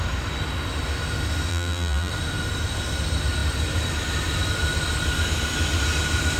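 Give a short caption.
A train rolling past with a low rumble and high, steady wheel squeal, growing steadily louder as it comes closer.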